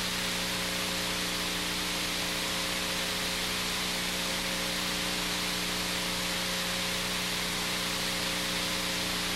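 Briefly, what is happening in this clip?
Steady hiss with a constant electrical hum, unchanging throughout with no other sound: the noise floor of a poor-quality videotape recording.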